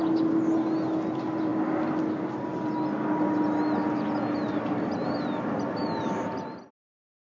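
Steady engine drone whose pitch slowly sinks, over a wide rushing background, with short high bird chirps scattered through it; all sound cuts off abruptly about six and a half seconds in.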